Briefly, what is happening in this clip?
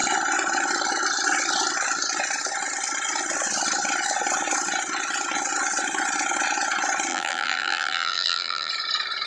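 Two-wheel tractor with a sickle-bar mower running steadily under way, its small engine's steady note mixed with a rattling clatter from the machine.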